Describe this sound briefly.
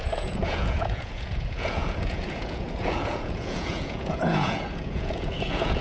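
Cyclocross bike ridden hard over a rough course, heard from a camera on the bike or rider: steady rumble and rattle of tyres and frame with wind on the microphone.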